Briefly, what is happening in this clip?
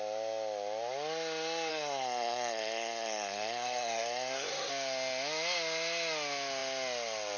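Two-stroke chainsaw mounted in a Norwood chainsaw mill, ripping lengthwise through a log, its engine pitch wavering up and down as it works through the cut.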